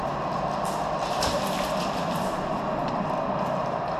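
Steady loud background noise with a few faint ticks and scuffs, like gear and footsteps heard by a body-worn camera moving through the arena.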